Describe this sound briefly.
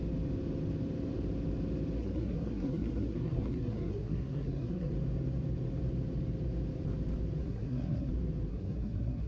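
Car engine and road noise heard from inside the cabin.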